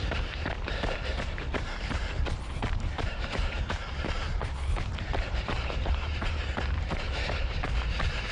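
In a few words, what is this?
footsteps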